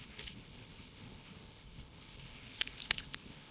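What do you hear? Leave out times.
Steady high-pitched insect chirring, with a few small clicks and rustles scattered through it.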